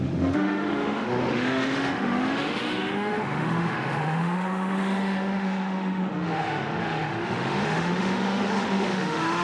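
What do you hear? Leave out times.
Drift car engines revving up and down over and over as the throttle is worked through the slides, with tyres squealing on the tarmac.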